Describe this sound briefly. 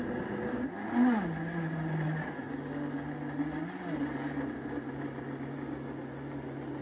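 Multifunction countertop blender motor running under load, grinding chunks of fruit with no added liquid into a thick juice.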